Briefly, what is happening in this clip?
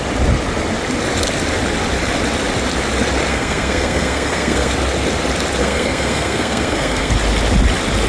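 A stream or river flowing steadily, an even rush of water.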